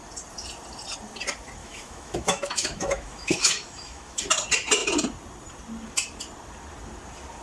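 Metal clinks and clatter from an aluminium pressure cooker and its lid as the lid is put on and closed, in clusters of sharp knocks between about two and a half and five and a half seconds in.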